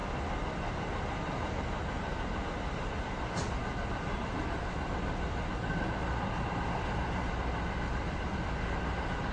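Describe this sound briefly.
Kintetsu 7000 series electric train running steadily along an elevated track, heard from inside the driver's cab: a continuous rumble of wheels on rail with a faint steady whine, and a few faint clicks.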